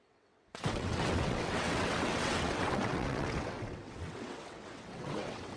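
Rushing, splashing white water of a waterfall, cutting in suddenly about half a second in after a short silence and easing off in the second half.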